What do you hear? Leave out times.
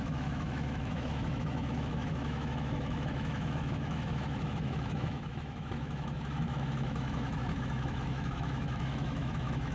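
Jagdpanther tank destroyer's Maybach V12 petrol engine running at a steady idle, a low continuous rumble.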